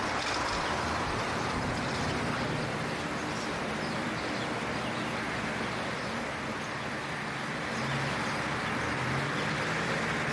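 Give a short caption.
City ambience.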